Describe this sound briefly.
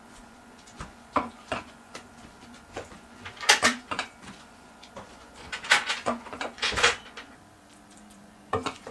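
Serving spoon clinking and scraping against a stainless steel pot and ceramic plates as pasta is dished out: a string of irregular sharp clinks and knocks over a faint steady hum.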